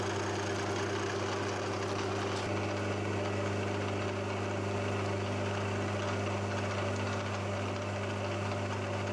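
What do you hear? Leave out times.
Milling machine running with a steady motor hum while a small drill bit is fed into a metal block held in the vise.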